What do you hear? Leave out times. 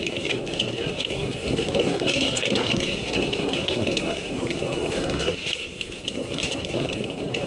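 Mountain bike descending a dirt trail, heard from a helmet-mounted camera: a steady rumble of tyres on dirt and rushing air, with frequent clicks and rattles from the bike over bumps.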